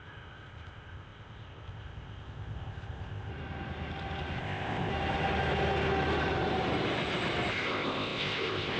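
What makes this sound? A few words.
freight train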